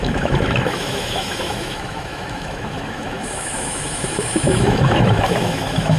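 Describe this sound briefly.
Scuba diver breathing through a regulator underwater.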